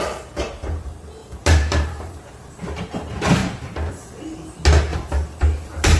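Kitchen clatter as a glass pot lid is fetched: about five sharp knocks and bangs of cookware and cupboard doors, spread over several seconds.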